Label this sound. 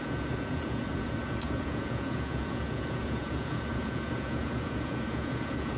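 machine hum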